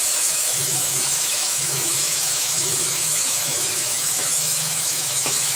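Brinjal and capsicum pieces sizzling steadily in hot oil in a wok while a spatula stirs them.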